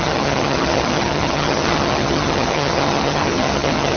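Steady, even rushing noise with no breaks or changes.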